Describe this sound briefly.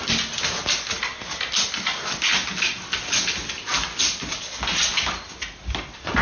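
A black Labrador retriever's claws clicking and tapping on hard floors in an uneven rhythm as she walks, limping on her right back leg from a torn cruciate ligament.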